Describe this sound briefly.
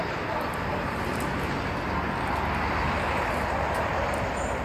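Steady outdoor background noise.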